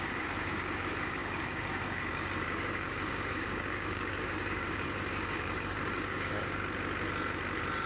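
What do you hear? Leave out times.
Ford E-350 bus engine idling steadily at its first run after sitting for months.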